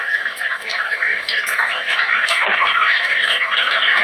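Rain still falling after easing off, a steady patter of drops ticking and dripping, with one louder tap a little past the middle.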